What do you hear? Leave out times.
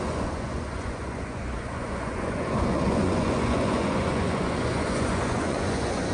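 North Sea surf: waves breaking and washing up the beach in a steady wash.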